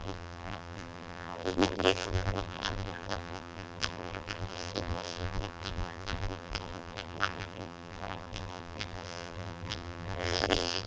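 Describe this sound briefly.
Close-miked chewing and crunching of fried tilapia and raw vegetables, with many quick, irregular wet mouth clicks.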